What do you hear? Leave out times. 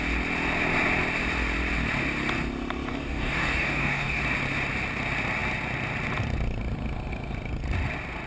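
Dirt bike engines running at riding speed under a steady rush of wind noise, the pitch rising and falling with the throttle.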